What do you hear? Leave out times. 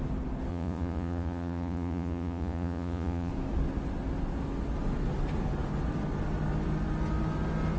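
BMW E36 engine heard from inside the cabin at track speed, with heavy road and wind noise. The engine note holds fairly steady through a corner.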